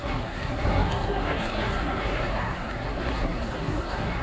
In the station platform
Sony PCM D50+ Soundman OKM II
New Taipei City, Ruifang District, 民權街鐵路巷8號